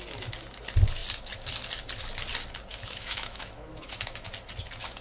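Hockey trading cards being handled and flipped over onto a stack, a run of light clicks and flicks, with one low thump about a second in.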